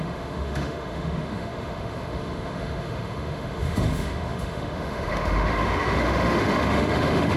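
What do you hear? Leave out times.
Scania fire truck's diesel engine pulling out and accelerating away.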